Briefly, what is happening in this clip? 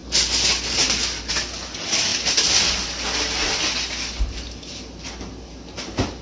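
Plantain puff puff dough balls deep-frying in a small saucepan of oil, sizzling and crackling.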